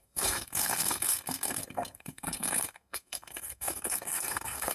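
Plastic candy bag crinkling in irregular bursts as it is handled and torn open.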